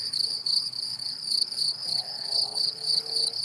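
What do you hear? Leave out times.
Crickets chirping in a rapid, even, high-pitched pulse.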